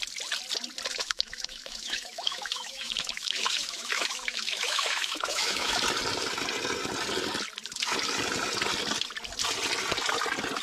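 Water running and splashing, louder from about three and a half seconds in, with short breaks about seven and a half and nine and a half seconds in: someone washing hands and feet with flowing water.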